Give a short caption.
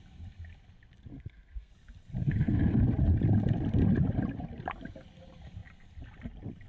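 Scuba diver's regulator heard underwater.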